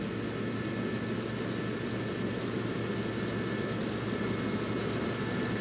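Claas Lexion combine harvester running while cutting wheat: a steady engine and threshing drone with a faint high whine. It grows slightly louder as the machine comes closer.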